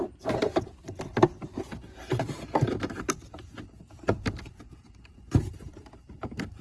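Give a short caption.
Hard plastic cabin air filter tray being slid and pushed into its housing behind a Land Cruiser's glove box.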